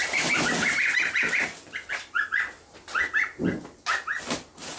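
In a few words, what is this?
baby birds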